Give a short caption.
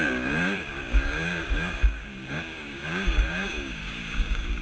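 Yamaha YZ250F four-stroke single-cylinder motocross engine ridden hard, close up from the rider's camera: the engine note climbs and drops over and over as the rider opens and closes the throttle through the turns and straights.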